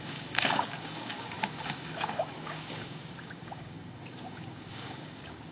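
Baby macaques splashing and paddling in a clay pot of muddy water: a few splashes and drips, the loudest about half a second in, over a steady low hum.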